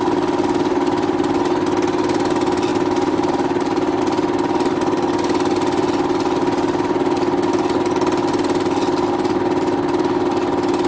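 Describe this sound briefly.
Film projector motor running with a steady whirring hum and hiss, unchanging throughout.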